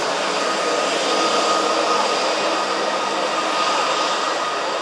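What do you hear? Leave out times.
Jet engines of a taxiing Airbus A320 running at low power.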